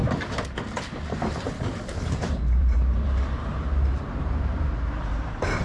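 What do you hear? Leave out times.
Forklift unloading pallets of glass bottles from a truck trailer: a run of clattering and knocks.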